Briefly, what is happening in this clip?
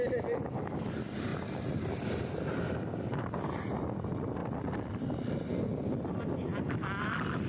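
Steady motorcycle riding noise: the engine running with wind and road noise on the microphone, with a few brief snatches of voice.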